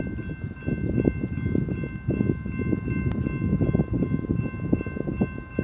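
Railroad grade-crossing warning bell ringing over and over, a steady repeating metallic ring that signals an approaching train. Gusty wind rumbles on the microphone underneath and is the loudest sound.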